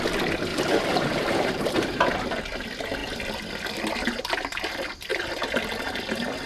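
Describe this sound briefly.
Water running and splashing as fruit are washed in a woven bamboo basket set in a plastic basin, with water poured over them from a plastic dipper.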